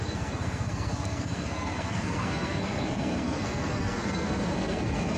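Steady engine rumble from a motor vehicle, getting a little louder near the end.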